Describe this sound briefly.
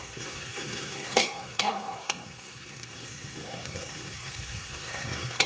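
A steel spoon spreading a layer of cooked rice over chicken gravy in a large aluminium pot, knocking and scraping against the pot with repeated ringing metallic clinks at irregular intervals, over a steady sizzle from the pot.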